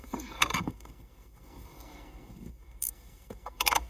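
Sharp metallic clicks and clinks of hand tools and fasteners being handled at a car battery's hold-down bracket. A cluster of clicks comes near the start, a single click about three seconds in and another cluster near the end, with quiet handling rustle between.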